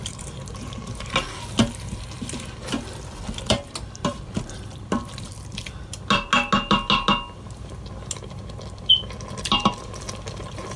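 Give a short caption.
A wooden spoon stirs a chunky, wet curry in a stainless steel pressure-cooker pot, with occasional knocks against the pot.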